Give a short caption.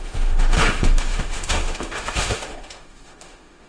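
A cardboard trading-card box being opened and its stack of card packs pulled out: cardboard and packs rustling, scraping and clicking as they are handled.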